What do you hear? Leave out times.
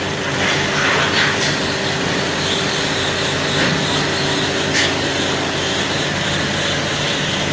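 Steady machine drone with a low hum in an iron-casting foundry.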